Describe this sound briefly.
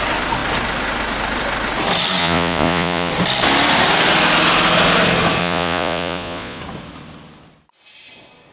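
Portable fire pump's engine running steadily under load while it sucks water from a pool through a floating strainer.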